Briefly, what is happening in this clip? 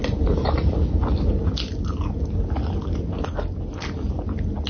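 Close-miked eating sounds: biting meat off a mutton bone and chewing curry, with many short wet mouth clicks, over a steady low hum.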